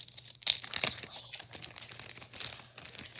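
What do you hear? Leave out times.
Crinkling and rustling close to the microphone.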